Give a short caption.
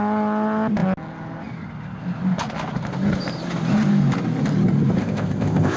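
Rally cars on a gravel stage, engines revving hard, the note climbing and dropping again and again as they shift up through the gears.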